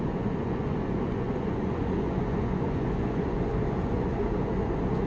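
Steady whoosh of grow-tent ventilation fans running, with a low hum underneath.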